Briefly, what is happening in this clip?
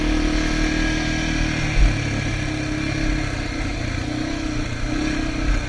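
Yamaha TT-R230's single-cylinder four-stroke engine running as the bike rides a dirt trail, its revs shifting up and down with the throttle.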